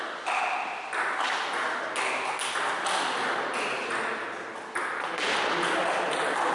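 Celluloid table tennis balls clicking sharply off the table and the rubber-faced bats, a hit about every half second during a rally, over a steady hall background.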